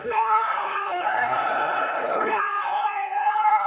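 Group of men shouting a political slogan together in long, drawn-out calls: two held calls, the first dropping in pitch at its end about halfway through.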